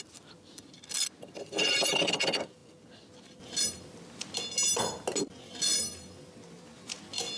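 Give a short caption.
Steel threaded rods and bracket hardware clinking and scraping against metal as they are handled and fitted through a heavy steel beam bracket, in several separate bursts.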